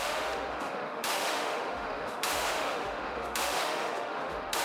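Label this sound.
pistol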